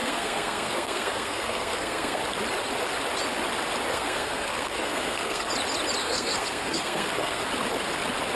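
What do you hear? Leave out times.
Shallow trout creek running over riffles: a steady rush of water with no break.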